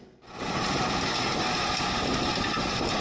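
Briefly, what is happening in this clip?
Valtra BM100 tractor's diesel engine running under load as it pulls a 40-disc offset harrow through dry stubble, with the discs scraping and crackling through the soil and scattered sharp clicks.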